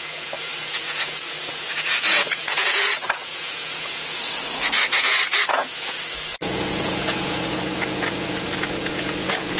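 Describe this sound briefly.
Cordless drill running in short bursts, drilling through the plastic base of a Bosch L-BOXX tool case.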